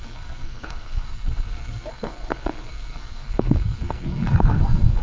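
Small lake waves lapping and splashing against a waterproof camera held at the water's surface: a run of sharp little splashes over a low gurgling rumble, growing busier about three and a half seconds in.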